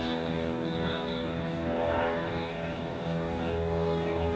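Steady drone of an engine, one even pitch with its overtones, holding level throughout. A few short, high chirps sound over it in the first second and a half.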